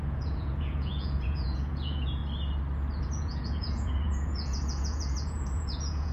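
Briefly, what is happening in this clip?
Small songbirds chirping and singing, with a few bursts of rapid high trills, over a steady low rumble.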